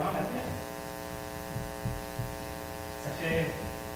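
Steady electrical mains hum, a set of even tones held throughout, with brief speech right at the start and again shortly before the end.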